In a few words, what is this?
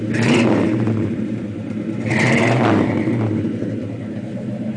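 car engine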